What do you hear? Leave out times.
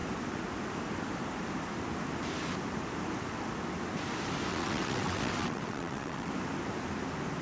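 Steady rush of a fast-flowing shallow river. The hiss dulls and brightens a few times.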